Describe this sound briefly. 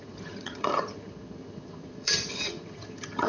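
Metal spoon stirring pasta, meat and sauce in a large stainless steel stockpot.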